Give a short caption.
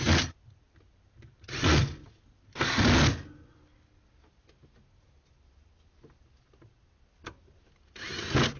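Cordless drill/driver driving screws into the freezer's sheet-metal bracket.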